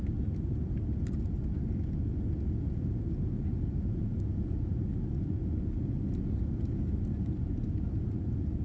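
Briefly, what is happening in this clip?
Steady low rumble of engine and airflow noise inside the cabin of a Boeing 787-9 Dreamliner climbing out after takeoff, with a few faint clicks.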